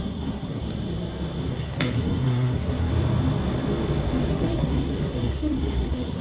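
A person eating with chopsticks: sharp clicks of the chopsticks against the bowl about one and a half seconds in and again near the end, with chewing, over a steady low rumble.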